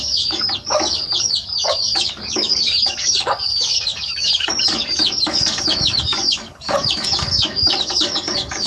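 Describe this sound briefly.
A flock of chickens peeping and clucking.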